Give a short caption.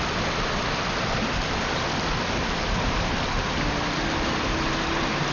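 A creek's flowing water rushing steadily below a footbridge.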